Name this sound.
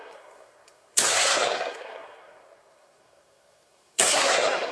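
rifle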